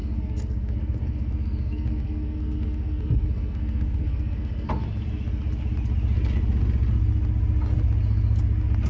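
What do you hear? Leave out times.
Ford F-150 pickup's engine idling steadily.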